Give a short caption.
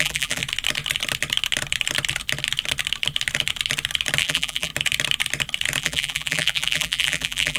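Continuous fast typing on a Geonworks Frog TKL mechanical keyboard with lubed Cherry MX Black Hyperglide linear switches, an aluminium plate and XMI Cadet keycaps: a dense, unbroken stream of key strokes.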